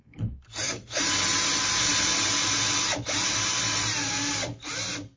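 Cordless drill driving a screw through a thermostat mounting plate into a drywall anchor. A few short trigger blips come first, then two steady runs of the motor whine: about two seconds, a brief pause, about a second and a half more, and one last short blip near the end.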